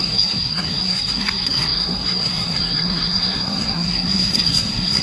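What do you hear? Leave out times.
A steady, high insect drone holds throughout. Soft clicks and rustles come from gloved hands and a knife trimming the stems of freshly picked mushrooms.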